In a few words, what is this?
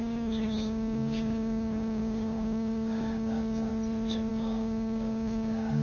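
drone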